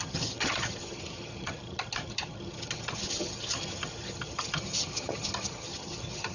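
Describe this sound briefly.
Irregular clicks and light taps of a screwdriver and small metal parts as screws are worked out of the plastic case of a Homelite XL chainsaw, so the engine can be taken out.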